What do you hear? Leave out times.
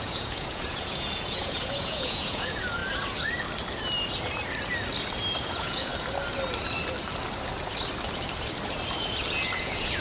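Many small birds chirping and twittering, with short trills and quick rising and falling calls, over a steady rushing hiss like running water.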